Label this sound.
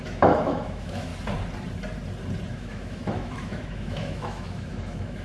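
spoon and bowl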